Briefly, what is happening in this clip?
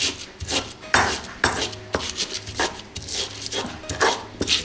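Stone pestle grinding and pounding green chilies and shallots in a stone mortar (cobek) to make sambal hijau.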